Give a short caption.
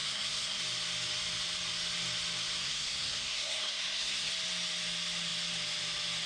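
DeWalt angle grinder with a flap disc running steadily under load, grinding down the back of a Coyote throttle-by-wire pedal: a loud, even grinding hiss with a steady motor whine.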